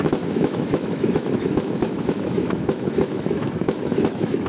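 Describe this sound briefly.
Aerial fireworks display.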